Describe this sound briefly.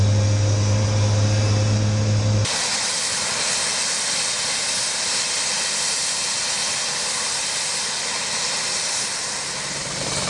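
AH-64 Apache attack helicopter running with its rotors turning: the hiss of its twin turboshaft engines over the regular beat of the main rotor.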